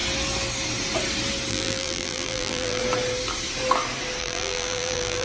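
Small wet/dry shop vacuum running steadily, its motor giving a constant whine, with a few short sounds over it about a second and a half and three and a half seconds in.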